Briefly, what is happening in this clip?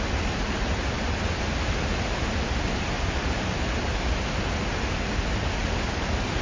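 Waterfall rushing steadily: a constant, even wash of falling water, deepest and strongest in the low end, with no breaks or changes.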